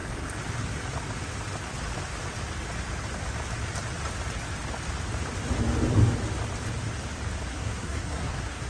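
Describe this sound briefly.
Steady rain falling during a thunderstorm, with low rumbles of thunder.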